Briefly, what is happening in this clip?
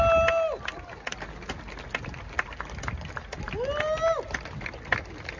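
Scattered clapping from a small crowd, with two long, high shouted cheers.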